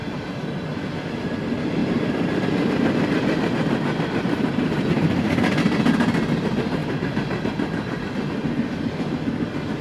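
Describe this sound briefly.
Empty steel coal hopper cars of a freight train rolling past, a steady rumble with the clickety-clack of wheels over the rail joints.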